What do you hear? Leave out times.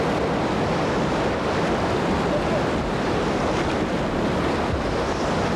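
Whitewater river rapids: a steady rush of churning water, with wind buffeting the microphone.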